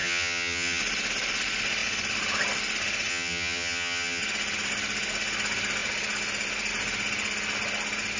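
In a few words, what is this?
hand blender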